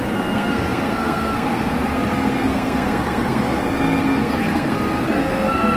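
LulzBot 3D printer's stepper motors whining as the print head and bed trace the first-layer outline of a part: a few steady tones that jump to new pitches every second or so as each move changes.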